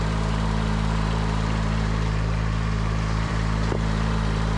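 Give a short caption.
Engine of a tracked spider lift running steadily.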